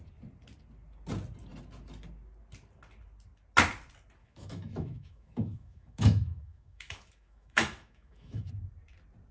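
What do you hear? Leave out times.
Water-damaged ceiling board being pulled down by hand: irregular cracks, snaps and dull thuds as soggy pieces break off and drop.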